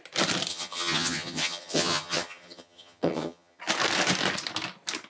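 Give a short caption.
Plastic food packets of an instant tteokbokki kit crinkling and rustling as they are handled, in several bouts with short pauses between.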